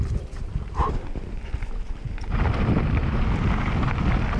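Wind buffeting the microphone while on the move, a heavy low rumble that grows louder and rougher about halfway through.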